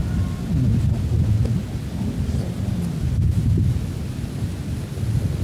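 Wind buffeting the microphone, giving an uneven low rumble, with a few sharp clicks just at the start.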